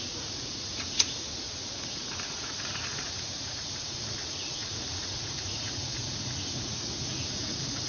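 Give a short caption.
Twig and fatwood-shaving kindling catching fire inside a folding steel Firebox stove, over a steady background hiss.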